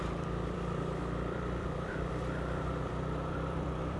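Steady engine hum and road noise from a vehicle driving at an even pace.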